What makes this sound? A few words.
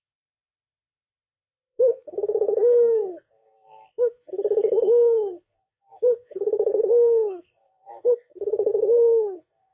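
dove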